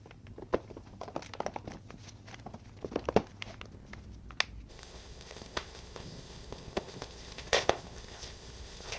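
Plastic air filter housing of a Toyota Avensis being fitted back into the engine bay by hand: scattered light clicks and knocks of plastic as the box and its cover are set and pressed into place, with a sharper double knock about seven and a half seconds in.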